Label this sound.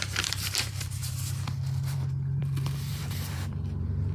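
book page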